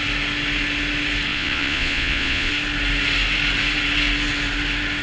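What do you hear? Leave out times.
Arctic Cat snowmobile's Yamaha 1049cc four-stroke triple running at a steady cruising pitch along the trail, over a steady hiss.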